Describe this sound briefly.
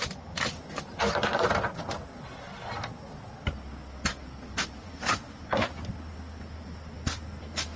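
Bamboo being worked by hand.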